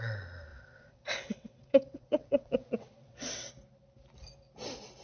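Redbone Coonhound puppies playing: a few short puffs of breath, and a quick run of light taps and scuffles about two seconds in.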